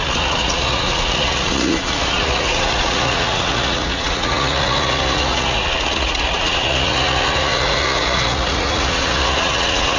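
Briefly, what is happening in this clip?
KTM 300 EXC two-stroke dirt bike engine being ridden hard, its revs rising and falling over and over as the throttle is opened and shut, over a constant rush of riding noise.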